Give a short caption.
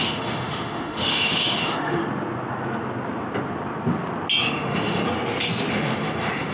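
Metal spoon stirring and scraping liquid in a stainless steel vessel.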